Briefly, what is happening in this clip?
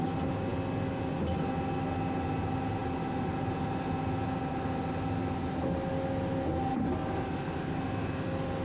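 Hyd-Mech H14A automatic horizontal band saw running with a steady hum of several fixed tones.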